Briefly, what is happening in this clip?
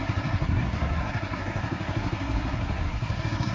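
Engine of an MT8-070 Mini two-wheel walk-behind tractor running steadily while pulling a plough.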